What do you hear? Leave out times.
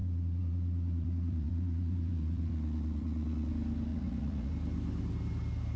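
Chevrolet Camaro Z28's LS1 V8 running on its own fuel pump and fuel pressure, mostly idling steadily.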